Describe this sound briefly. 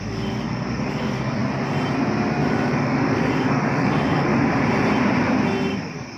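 JCB backhoe loader's diesel engine running under load while it reverses.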